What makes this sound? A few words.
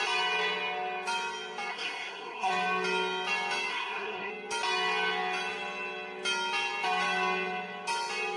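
church bell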